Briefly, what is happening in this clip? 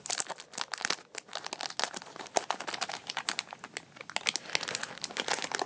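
Clear polypropylene bag crinkling as it is worked open and a slim external hard drive is slid out of it.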